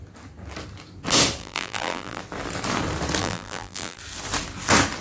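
Packaging being cut and pulled open by hand: rustling and crinkling throughout, with two short, sharp, loud rips, one just over a second in and one near the end.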